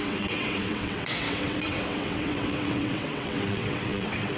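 Metal forks clinking against plates while noodles are eaten: two sharp clinks under a second apart, the second the loudest, then a lighter one, over a faint steady hum.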